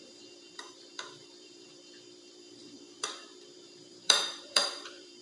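Metal spoon clinking and scraping against a glass plate as food is scooped up: scattered light clinks, with the two loudest about half a second apart near the end.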